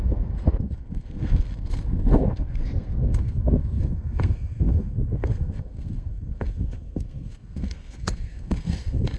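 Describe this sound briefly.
Footsteps, scuffs and irregular knocks on a granulated torch-on roof, with wind buffeting the microphone.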